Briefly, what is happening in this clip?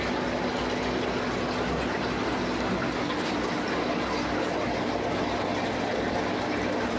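Aquarium filtration running: a steady rush of moving water with a faint low hum underneath.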